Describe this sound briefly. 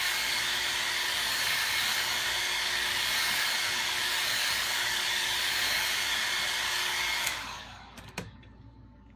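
Handheld hot air gun blowing onto a phone's back glass to soften its adhesive.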